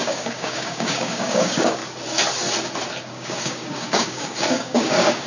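A cardboard shipping box being handled: faint, irregular rustling and scraping as something stuck inside it is tugged at.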